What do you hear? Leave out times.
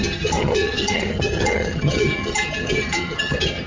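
Many cowbells clanking irregularly at several different pitches, as from a herd of grazing cattle on an alpine pasture.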